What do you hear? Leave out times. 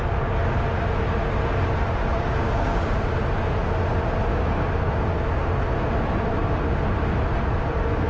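Steady drone and rumble of a moving vehicle, with an even low rumble and a faint steady hum that barely change throughout.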